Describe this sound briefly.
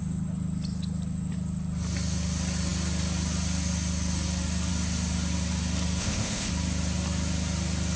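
A steady low hum, as of a motor running, under an even hiss.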